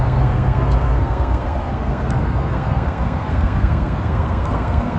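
Low rumble of wind on the microphone with a steady vehicle hum that fades out about two seconds in, and faint scattered ticks of raindrops on concrete pavement.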